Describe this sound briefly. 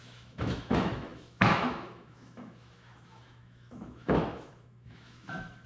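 Plastic rear diffuser being pushed and knocked into place on a Dodge Charger's rear bumper: several sharp knocks and thuds, with plastic scraping and rustling between them.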